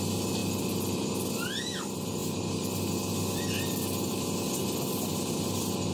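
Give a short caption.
Electric shoe-polishing machine running steadily, its spinning brush buffing wax polish on a leather shoe's toe cap.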